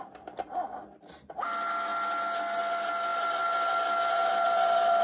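Cricut Maker cutting machine's motors running as it cuts heat transfer vinyl on its mat. There are short stop-start whirs at first, then a steady whine for about four seconds that cuts off abruptly near the end.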